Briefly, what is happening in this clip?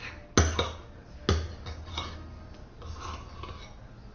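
Metal spoon clinking and scraping against a bowl while scooping deviled-egg yolk filling.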